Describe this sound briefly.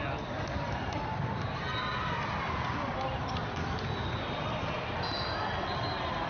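Busy sports-hall ambience: the chatter of many people across the hall, with volleyballs being hit and bouncing as short sharp smacks scattered throughout.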